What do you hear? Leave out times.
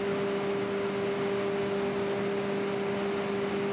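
Machinery of a wood-sawdust pellet production line running: a loud, steady drone with a strong low hum and its higher overtone over a constant mechanical rush.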